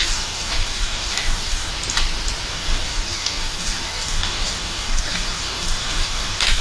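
Irregular clicks of a computer mouse, about ten scattered over a few seconds with the loudest near the end, over a steady low hiss and hum from the recording microphone.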